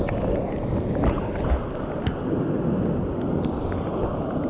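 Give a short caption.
Flooded whitewater river rushing and crashing around a kayak in big rapids, with splashing and water buffeting the microphone.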